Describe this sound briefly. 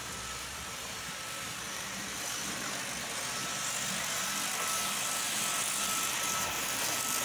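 Märklin HO-scale ICE 4 model train running past: a steady rolling hiss with a faint high steady tone, growing louder as the train comes close and is loudest as it passes.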